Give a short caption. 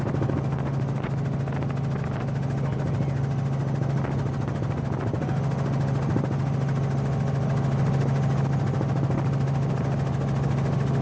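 Helicopter in flight heard from inside the cabin: a loud, steady engine-and-rotor drone with a strong low hum.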